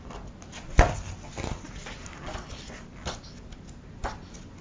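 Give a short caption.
Pages of a glossy album photobook being turned by gloved hands.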